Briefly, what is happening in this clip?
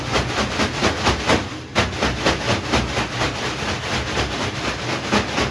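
Leafy banya bath broom (venik), soaked in cold water, swished and whisked rapidly over a person on the steam-room bench.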